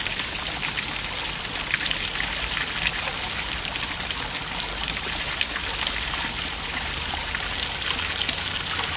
Tianfu Rd., Sanxia Dist. - The sound of water
The sound of water
Sony PCM D50